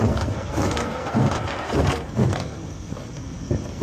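Wooden pallet under a boxed outdoor heat pump unit knocking and scraping as the box is rocked and walked out of a van onto the pavement, a knock about every half second, dying away after about two and a half seconds.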